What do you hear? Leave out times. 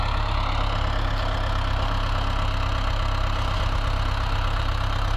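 Swaraj XM tractor's diesel engine running steadily with a fully loaded sand trolley hitched, its rear wheels dug into loose sand.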